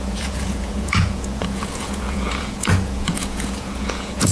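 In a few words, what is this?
slime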